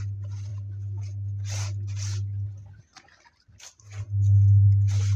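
A hand brush scrubbing a wet, soapy suit jacket, one swishing stroke about twice a second, with a short pause midway. Under it a steady low hum cuts out for about a second midway.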